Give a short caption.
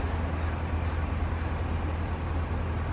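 Steady road-traffic rumble with a strong low hum.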